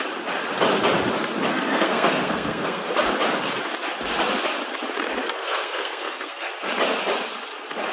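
Wind rushing over the microphone from a moving train, a dense hiss that swells and fades.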